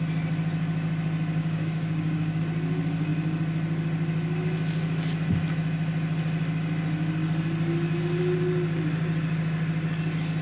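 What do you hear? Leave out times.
A steady low hum.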